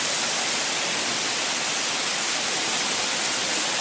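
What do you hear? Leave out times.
Heavy rain falling steadily.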